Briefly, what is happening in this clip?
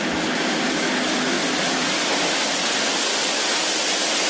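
Lionel model trains running on their track loops: a steady, loud rolling noise of the train on the rails.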